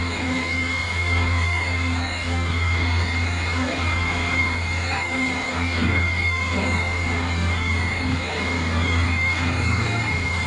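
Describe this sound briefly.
Small 100 W spindle of a 2417 desktop CNC router running with a steady high whine while its engraving bit cuts aluminium in shallow, slow passes. A lower hum underneath starts and stops in short stretches as the axes move.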